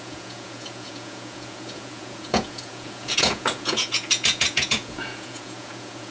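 Small hand tools and parts clicking during work on a DMX LED PAR can's XLR connector board: one sharp click, then about a second later a quick run of about ten sharp clicks lasting a second and a half.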